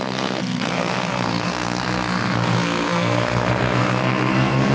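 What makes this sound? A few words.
kart engine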